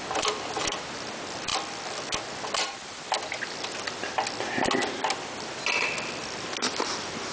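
IBM Model B typewriter's mechanism clicking as its key action is worked: sharp metallic clicks at irregular intervals, one or two a second.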